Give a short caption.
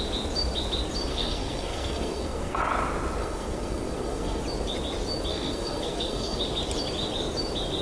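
Outdoor ambience in grassland: repeated high, short chirps come in trains over a steady background hiss and low rumble.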